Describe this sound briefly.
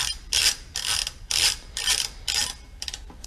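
Socket ratchet on a long extension driving a screw home.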